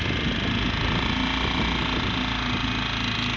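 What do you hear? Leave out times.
Mercury 3.5 hp four-stroke outboard motor running under way.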